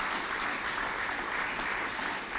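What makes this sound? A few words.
applause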